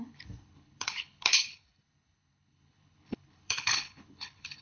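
A spoon clinking and knocking against a glass bowl as tapioca pearls are added: two sharp clinks between a half and one and a half seconds in, then a few more knocks about three and a half seconds in.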